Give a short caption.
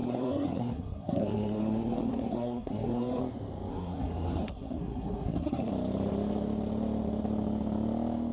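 ATV engine running under way, its pitch rising and falling over and over as the rider accelerates and eases off the throttle.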